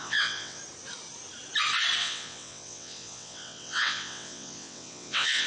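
A parrot giving four short, harsh calls about a second and a half apart.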